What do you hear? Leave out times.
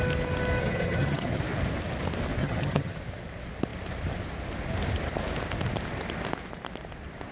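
Torrential rain hissing steadily onto a flooded street, with loud low rumbles of thunder.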